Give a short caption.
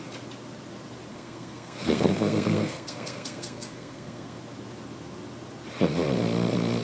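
A Cavalier King Charles Spaniel snoring in its sleep.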